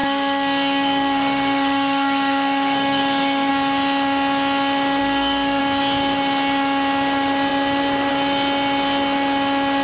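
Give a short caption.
Electric motor and propeller of a Sky Surfer RC glider, heard from a camera on board in flight: a loud, steady whine with a faint rush of air.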